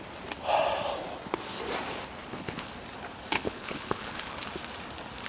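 Beef sizzling and crackling softly on a hot stone slab over a portable gas burner, with a few sharp ticks of wooden chopsticks and two short breathy mouth sounds from eating, about half a second in and near the end.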